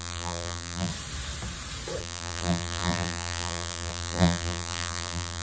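Sliced shallots and garlic sizzling steadily in hot oil in a stainless-steel wok, with a wooden spatula stirring them and now and then scraping or knocking against the pan.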